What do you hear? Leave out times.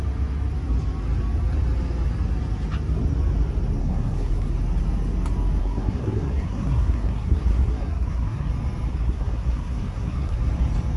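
Volvo B8RLE single-deck bus heard from inside the cabin on the move: the six-cylinder diesel engine and drivetrain running with a steady low rumble under road noise, and a faint whine that shifts in pitch.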